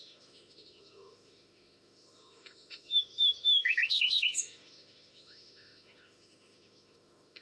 Wrabness Sound Safari
This is a 'sound safari' recorded at Wrabness Essex Wildlife Trust Nature Reserve, UK. The recording was made on the morning of 29/04/2022. This features some of the birds encountered, which are listed below with approximate timings:
00:00 Blackcap and Great Tit
01:28 Lesser Whitethroat
02:00 Common Whitethroat
02:46 Nightingale
03:42 Chiffchaff
04:52 Nightingale
07:07 Great Tit
The nightingales are different individuals heard at different locations.
Other species in the background include pheasant, green woodpecker, moorhen, wood pigeon and others.
Recorded with a parabolic mic and Zoom F6.
bird, birdsong, field-recording